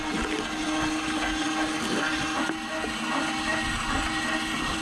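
Travel trailer's electric stabilizer jacks running with a steady motor whine as the legs extend down onto plastic bed-riser blocks, with a single click about two and a half seconds in.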